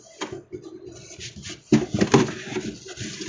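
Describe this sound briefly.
Paper gift receipt and cardboard shipping box being handled.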